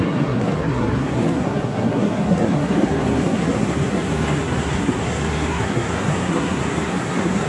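Steady rush of a small creek's flowing water over riffles.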